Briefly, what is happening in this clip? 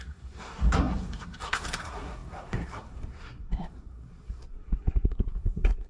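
Hands working on metal parts and air-line fittings inside a machine: many short clicks and knocks over a steady low rumble.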